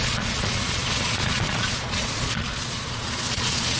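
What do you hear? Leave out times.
Chunks of fish frying in hot olive oil in a small nonstick pan: steady sizzling, with a few sharp clicks scattered through it.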